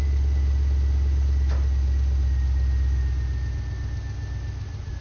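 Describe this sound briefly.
Holden VZ SS Z V8 with a 2½-inch exhaust and two rear mufflers, heard at the twin tailpipes.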